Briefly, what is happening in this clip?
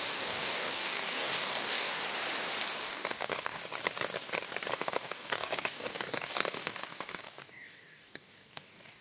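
Heavy rain falling steadily.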